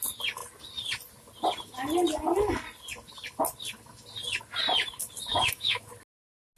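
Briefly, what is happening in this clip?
Domestic chickens clucking faintly.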